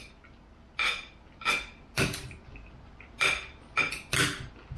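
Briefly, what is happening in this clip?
Knife and fork clinking and scraping on a dinner plate while cutting and eating a meal: irregular clicks and scrapes, some ringing briefly, in clusters with short pauses.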